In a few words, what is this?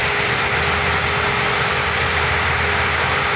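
tractor engine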